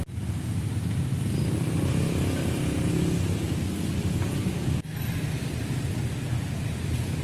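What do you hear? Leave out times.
Steady outdoor road-traffic noise, the low engine sound of passing vehicles.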